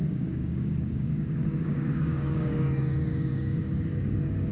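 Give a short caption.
An engine running steadily at an even pace, its pitch drifting slightly up and down.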